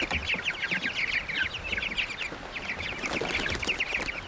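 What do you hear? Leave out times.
A flock of young meat chickens cheeping, many short high peeps overlapping without pause.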